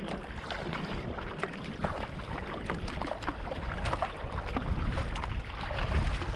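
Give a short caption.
Water rushing and splashing along the bow of a Fenn Bluefin-S surfski under way on choppy water, mixed with wind noise on the microphone that swells and eases.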